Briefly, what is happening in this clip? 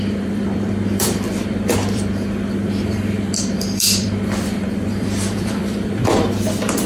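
A cardboard product box being handled and opened by hand.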